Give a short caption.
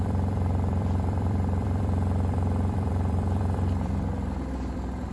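Gorenje UseLogic front-loading washing machine in its 1400 rpm final spin with a very unbalanced load: a loud, steady hum from the drum and motor.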